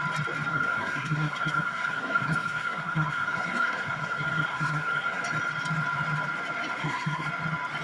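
Coconut oil expeller press running while pressing coconut, a steady whine over a regular low throb, working properly after adjustment.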